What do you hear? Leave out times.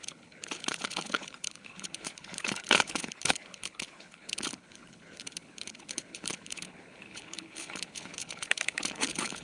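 Mountain bike rattling and clattering over a rough dirt trail, with a continuous run of knocks and jangles and tyre noise on the ground.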